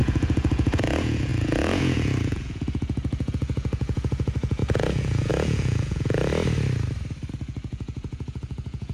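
Honda Rebel 250's single-cylinder engine starting, breathing through an aftermarket OVER Racing silencer. It fires up at once, is revved once for about a second and then blipped three times in quick succession, and settles to a steady idle near the end.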